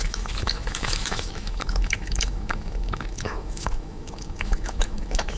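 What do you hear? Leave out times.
Close-miked chewing and biting of soft cocoa-dusted chocolate pieces, with many short wet mouth clicks and smacks throughout, over a faint low hum.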